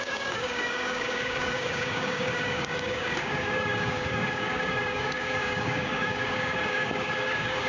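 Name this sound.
e-bike motor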